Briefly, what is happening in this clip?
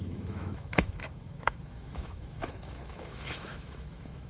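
A few scattered sharp knocks and snaps.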